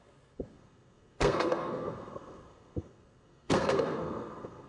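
Two close shotgun shots about two seconds apart, each followed by a rolling echo that dies away over a second or so. Fainter, duller shots from farther off pop twice in between.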